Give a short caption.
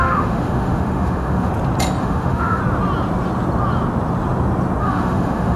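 Crows cawing.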